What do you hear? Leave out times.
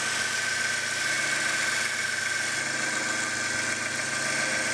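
Bench grinder with a belt-sander attachment running, with the steel head of a ball peen hammer pressed against the abrasive conditioning belt so that it throws sparks. It gives a steady hiss with a high whine over a low motor hum.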